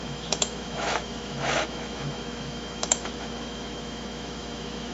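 Computer mouse clicking: a quick pair of clicks about half a second in and another about three seconds in, with two soft swishes between them, over a faint steady hum.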